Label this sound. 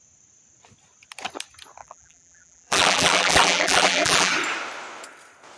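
pistol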